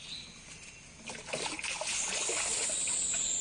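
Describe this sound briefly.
Water splashing and sloshing against a wooden boat as a giant snakehead is hauled to the side on a set line and thrashes at the surface, with a series of sharp splashes.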